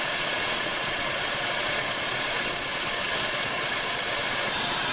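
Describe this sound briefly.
Steady hiss of steam venting from ex-C&NW #1385, a 4-6-0 steam locomotive standing in the yard.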